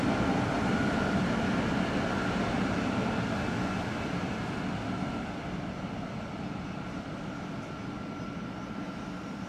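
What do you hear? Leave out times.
Two coupled electric locomotives running light past on the rails: a steady mechanical hum with a couple of low tones and a fainter higher whine.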